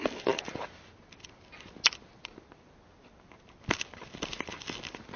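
Handling noise from a camera being picked up and pressed against clothing: scattered knocks and clicks with fabric rustling. They come in a cluster at the start, as one sharp click about one and a half seconds in, and as a denser run of rustles and clicks from about three and a half seconds in.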